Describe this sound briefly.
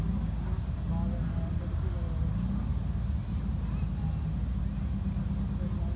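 A Ford SVT Lightning's supercharged V8 and a Mustang's engine idling at the drag-strip start line.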